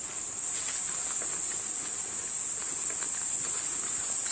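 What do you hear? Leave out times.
Steady high-pitched chorus of stridulating insects, with scattered light crackles of footsteps through leaf litter and twigs.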